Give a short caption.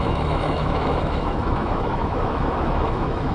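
Motorcycle running at a steady cruising speed: an even engine hum under a constant rush of wind and road noise.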